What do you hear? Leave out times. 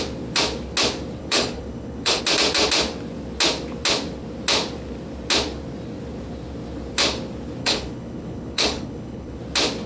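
A series of sharp clicks or taps, irregularly spaced.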